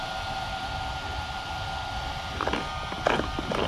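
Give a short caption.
A small electric cooling fan running with a steady whirring whine.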